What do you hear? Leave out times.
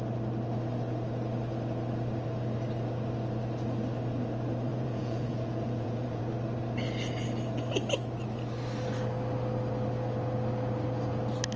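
A steady low machine hum.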